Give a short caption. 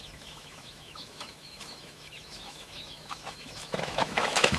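Wild horses.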